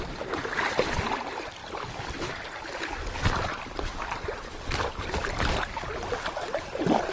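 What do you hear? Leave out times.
Shallow stream water splashing and sloshing close by while a hooked trout is played toward the landing net, with scattered small knocks and clicks throughout.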